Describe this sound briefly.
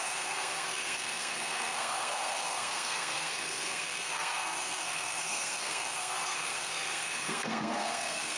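Shower head running: a steady hiss of water spraying into a bathtub.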